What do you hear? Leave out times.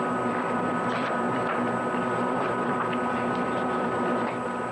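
Steady electrical hum, with irregular soft clicks and rustles of things being handled on a table next to a hand-held microphone.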